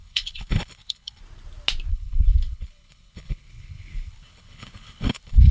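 Small screwdriver prying at the metal cap of a 12-volt motorcycle air horn, giving sharp metallic clicks and snaps, the two strongest about half a second and one and a half seconds in, over low handling noise. Near the end there is a loud, brief rustling thump as the horn is handled.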